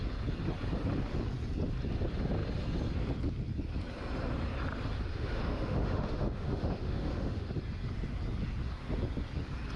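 Wind buffeting the microphone of a mountain bike rider's camera on a fast downhill run, with a steady loud rush and constant small knocks and rattles from the bike over rough trail.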